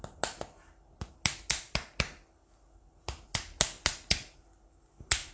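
Small tube of glitter eyeliner being shaken and handled: sharp plastic clicks in four quick groups of four or five.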